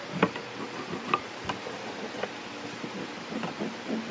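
Scattered light clicks and knocks of a metal marking gauge being handled and set against a wooden board, the two sharpest about half a second and one and a half seconds in.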